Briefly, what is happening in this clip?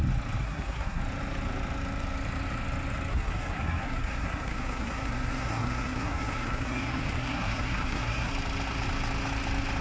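DAF XF 460 truck's 12.9-litre PACCAR MX-13 six-cylinder diesel idling steadily.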